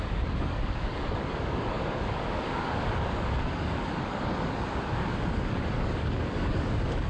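Strong wind blowing in gusts, buffeting the microphone with a low rumble; a louder gust hits the microphone near the end.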